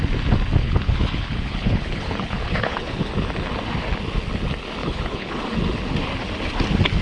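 Wind buffeting the microphone over the rumble and knocking of a mountain bike rolling down a snow-covered trail, with a few sharper clicks.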